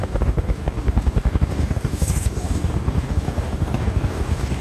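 Outboard jet boat motor running at low speed, a steady fast chugging of engine pulses.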